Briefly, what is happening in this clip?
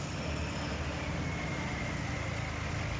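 Slow heavy traffic passing close by.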